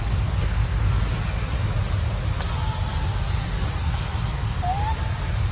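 Outdoor ambience: a steady low rumble of wind on the microphone under a constant high-pitched insect drone, with one short rising chirp about four and a half seconds in.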